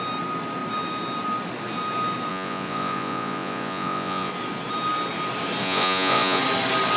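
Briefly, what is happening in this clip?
Reversing alarm of a crawler-mounted pile-driving rig beeping repeatedly at one steady pitch while the rig moves, over the background noise of the machinery.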